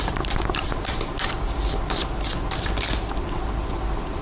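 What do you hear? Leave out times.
A deck of tarot cards being shuffled by hand: a run of irregular soft clicks and flicks.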